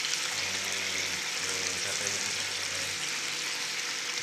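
Chicken satay skewers sizzling on a round grill pan over a gas stove flame: a steady frying hiss.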